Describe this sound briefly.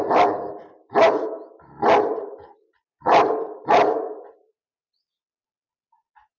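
Pakistani bully dog (bully kutta) barking.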